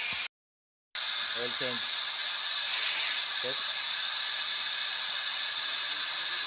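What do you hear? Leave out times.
Steady, loud hiss of compressed air with a high whistling edge, from an air-driven waste-oil extractor sucking oil out of a truck engine.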